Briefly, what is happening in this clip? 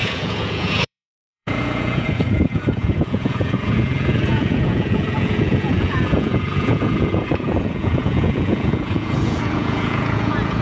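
Motorcycle running along a road with wind buffeting the microphone, heard from the rider's seat.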